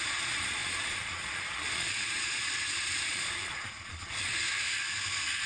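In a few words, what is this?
wind noise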